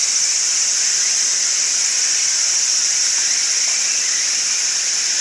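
Steady, high-pitched chorus of insects, an even shrill hiss with no pauses.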